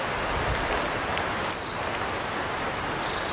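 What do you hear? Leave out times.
Woodland ambience.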